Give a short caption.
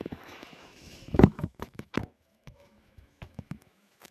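Handling noise from objects being moved by hand close to the microphone.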